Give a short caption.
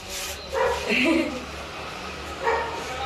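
Puppy giving a couple of short barks and yips while playing with a toy.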